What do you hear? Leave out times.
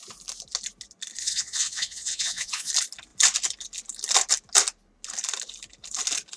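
Foil wrapper of a Bowman's Best baseball card pack being torn open and crinkled by hand.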